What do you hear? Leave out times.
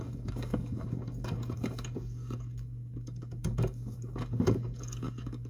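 Phillips screwdriver backing out the small screws that hold an inkjet printhead in its plastic carriage: irregular light clicks and scratches of the bit and screws, over a steady low hum.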